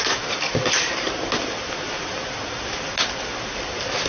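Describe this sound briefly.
Hands working a cardstock box and strips of double-sided tear-and-tape adhesive.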